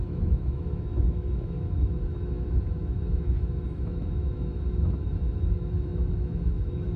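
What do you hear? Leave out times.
Airbus A320's twin jet engines running at steady high thrust, heard from a window seat over the wing during the takeoff roll: a steady whine of several tones over a heavy low rumble.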